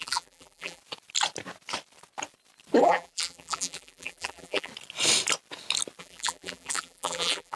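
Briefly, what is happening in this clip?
Close-miked chewing and wet mouth smacking of someone eating rice and curry by hand, with a rapid, irregular patter of small clicks.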